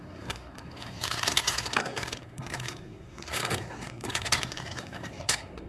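Plastic toys clattering and rattling against a wooden tabletop as they are handled, in several short bursts of clicks and scrapes, with a sharp knock near the end.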